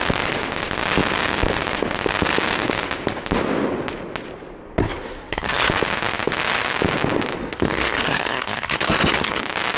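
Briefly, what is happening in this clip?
Consumer firework batteries firing, a salute battery with a smoke battery.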